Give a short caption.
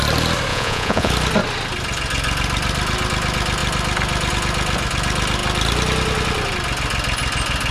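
Case International 275 compact tractor's engine running under load while its front-end loader scoops dirt out of a dump trailer. The engine note rises and falls several times as the loader works.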